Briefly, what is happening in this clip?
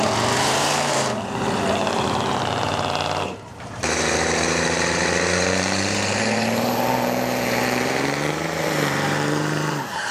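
Pickup truck engines revving hard under load in a truck tug-of-war pull.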